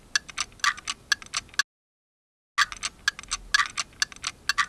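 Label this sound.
clock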